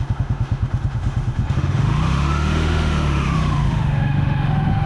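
Motorcycle engine running with an even, fast beat, then revving up about two seconds in and settling back down.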